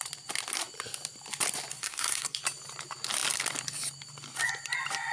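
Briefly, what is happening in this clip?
Plastic mailer and packing tape crinkling and tearing in short rustles and snaps as a parcel is torn open by hand.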